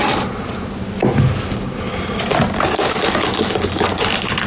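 Yu-Gi-Oh! booster box being opened by hand: small clicks and crinkles of cardboard and wrapping. There is one knock about a second in, then a run of quick light ticks in the second half.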